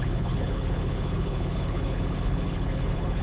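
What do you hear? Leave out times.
Oliver 1850 tractor engine running steadily while skidding a log.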